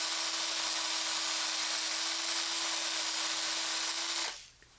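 Battery-powered hand drill with a number 31 bit running at a steady pitch, drilling slowly through the gas block as the last of the hole is cut. It stops suddenly about four and a half seconds in, once the bit has broken through to the other side.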